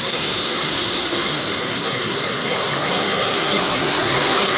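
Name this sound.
vacuum cleaner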